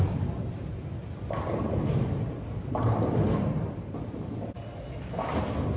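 Bowling alley noise: a low rolling rumble of bowling balls on the lanes, with pins crashing three times about a second or two apart.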